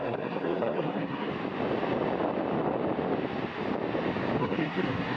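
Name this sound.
jet engine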